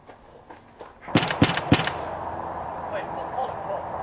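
A quick volley of loud, sharp bangs, like gunfire, about one and a half seconds in, after a few faint clicks; a steady, louder background follows.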